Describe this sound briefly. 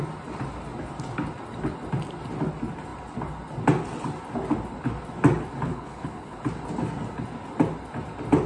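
Tap water running from a kitchen tap into a plastic fermenting bucket of malt beer wort while it is stirred with a wooden spoon, the spoon knocking against the bucket at irregular moments. This is the wort being topped up with tap water and mixed.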